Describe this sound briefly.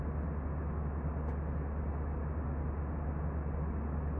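Deep, steady drone of an Airbus A320 cabin in flight: engine and airflow noise heard from a window seat over the wing, unchanging in level and pitch.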